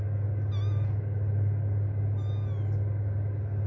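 Persian kitten mewing twice: a short high-pitched wavering cry about a second in, then a second cry that falls in pitch, over a steady low hum.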